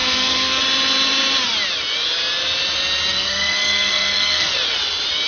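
Electric drill spinning a foam polishing pad against a plastic motorcycle mirror housing: a steady motor whine whose pitch sags about one and a half seconds in and again near the end as the pad bears on the plastic. It stops suddenly with a click.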